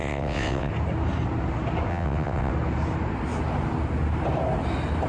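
Steady low rumble of road traffic under a highway overpass, with faint voices near the end.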